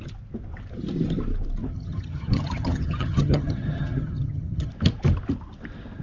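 Deck noise aboard a small boat: a steady low rumble with scattered knocks and clicks, the sounds of gear and a fish being handled on board.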